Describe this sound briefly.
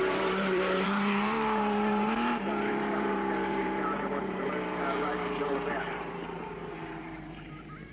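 Racing saloon car engine running hard on a dirt track.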